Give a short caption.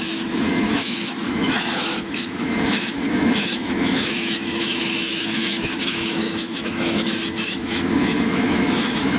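Carpet extractor wand sucking shampoo water out of car floor carpet.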